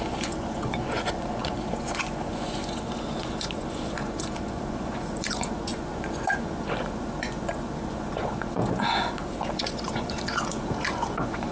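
Close-miked mouth sounds of an eater finishing a meal: soft chewing and lip smacks with scattered small clicks, and gulps of water from a glass a little past halfway.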